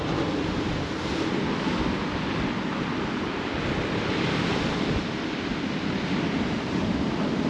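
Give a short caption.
Rough surf breaking and washing on a shingle beach, a steady rush that swells and eases, with wind.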